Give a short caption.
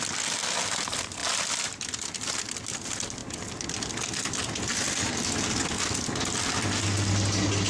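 Supermarket ambience: a steady low electrical hum with scattered clicks, knocks and rustling from handling and walking.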